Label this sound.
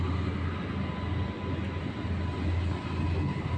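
diesel railcar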